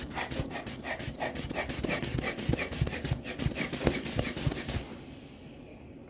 Sound effects > Objects / House appliances
OBJMed-Samsung Galaxy Smartphone, CU Rapid Blood Pressure Cuff Air Pumps, Quick Release Nicholas Judy TDC
Rapid blood pressure cuff air pumps and a quick release. Recorded at Cold Harbor Family Medicine.
air, Phone-recording, quick, foley, release, rapid, pump, blood-pressure-cuff